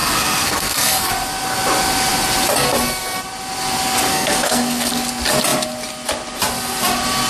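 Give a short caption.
SYP4506 rice cake popping machine cycling as it puffs Thai rice into chips.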